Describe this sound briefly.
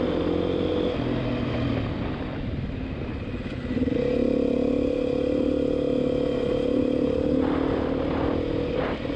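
Beta 500 RR-S dual-sport motorcycle's single-cylinder four-stroke engine running under way.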